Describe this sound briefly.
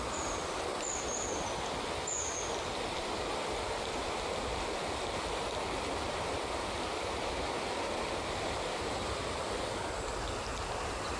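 Shallow river running over a gravel riffle: a steady rush of flowing water.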